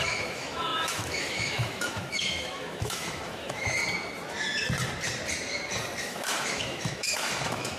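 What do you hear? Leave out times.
Badminton rally.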